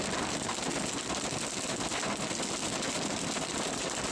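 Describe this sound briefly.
Heavy rain and hail pelting a moving car, heard from inside the cabin as a dense, steady roar of drumming on roof and windshield over road and engine noise.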